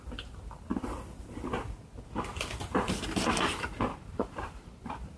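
Mouth-closed chewing of a crunchy wafer-and-chocolate candy bar: faint, irregular crunches, a louder cluster of crunches about three and a half seconds in.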